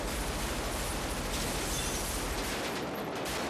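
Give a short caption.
Heavy automatic rifle fire in long, overlapping bursts from several guns, with short lulls a few times.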